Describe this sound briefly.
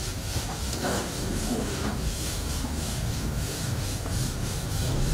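Handheld whiteboard eraser wiping a whiteboard in quick back-and-forth strokes.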